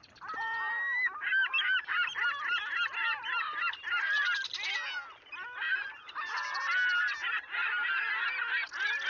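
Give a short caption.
A large flock of birds calling.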